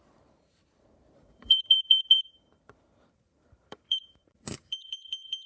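Kidde carbon monoxide alarm sounding its alarm pattern: a burst of quick high-pitched beeps, a single beep, then another quick burst near the end, the signal that carbon monoxide has been detected. A few sharp clicks fall between the bursts, the strongest just before the second burst.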